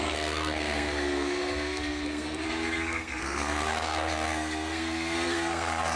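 Quad bike engine held at high revs while drifting. The revs dip briefly about two and a half seconds in, then climb back up.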